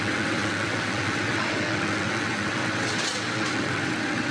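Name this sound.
factory machinery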